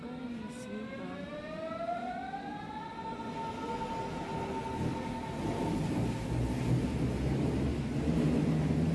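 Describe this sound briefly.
Berlin S-Bahn class 481 electric train pulling away from the platform.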